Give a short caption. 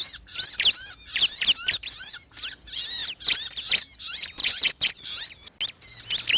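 Bar-winged prinia (ciblek) distress calls, the 'kejepit' or screaming call of a bird pinched in a trap.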